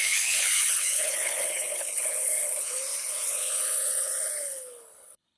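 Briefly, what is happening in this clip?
Handheld grinder grinding into the fibreglass insulating strips that lock the copper windings into a large generator stator's slots. It is switched on and off several times, its motor whine rising and falling each time.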